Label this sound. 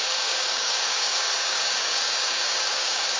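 angle grinder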